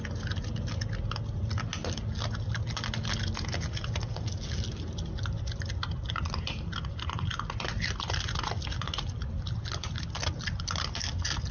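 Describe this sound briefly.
A Virginia opossum and a raccoon chewing dry kibble: a steady run of irregular crunches and smacking bites. A steady low hum lies underneath.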